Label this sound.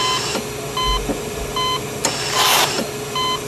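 heart monitor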